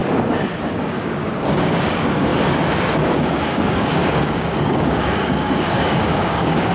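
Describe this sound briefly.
Nagoya Municipal Subway N1000-series electric train arriving at an underground platform and braking to a stop: wheels rumbling on the rails, a motor whine that falls in pitch as it slows, and thin high squeals from the wheels and brakes.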